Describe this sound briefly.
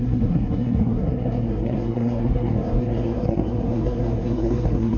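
Kawasaki Z800's inline-four engine heard from a camera mounted on the bike while riding.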